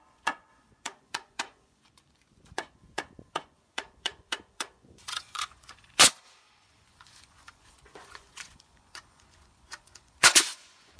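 Pneumatic nailer driving nails through metal joist brackets into wooden floor joists: a run of sharp bangs about two or three a second, with two much louder shots, one about six seconds in and one near the end.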